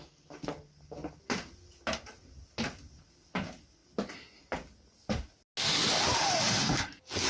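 Footsteps at a steady walking pace, about two a second, then two louder bursts of scraping noise, the first with a short falling squeak.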